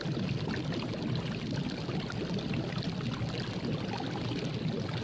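Steady rushing, watery noise with scattered faint crackles.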